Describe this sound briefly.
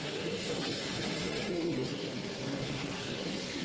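Aerosol chain cleaner spraying onto a motorcycle drive chain in one long, continuous hiss, with a lower rumble underneath.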